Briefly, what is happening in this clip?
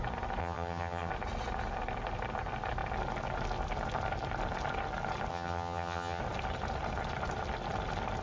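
Rice cakes and noodles in spicy liquid sauce boiling hard in a stainless steel saucepan: a steady bubbling with dense crackles.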